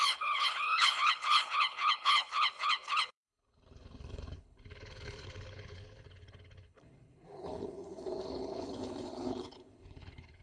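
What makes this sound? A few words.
bird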